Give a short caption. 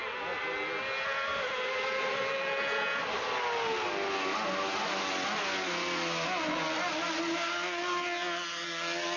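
Osella PA21 JRB sports-prototype racing car accelerating hard uphill, its engine note climbing and dropping back again and again through the gear changes.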